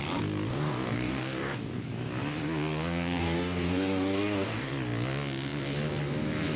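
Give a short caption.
Several motocross bikes' engines revving hard as they race over the dirt track.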